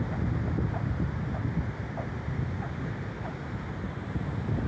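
Bare feet crunching in fine, dry beach sand at a walking pace, a short squeak with each step, over the steady rush of surf and wind buffeting the microphone.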